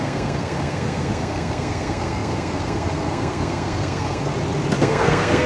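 Tractor diesel engines, a New Holland T7 passing close by and a second tractor behind it, running steadily at low speed as they drive past. Near the end a louder, higher note rises and then holds.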